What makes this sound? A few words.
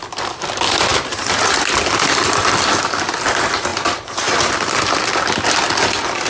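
plastic bag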